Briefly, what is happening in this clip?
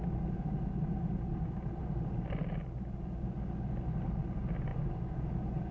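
Steady in-cabin road noise of a car cruising at about 48 mph.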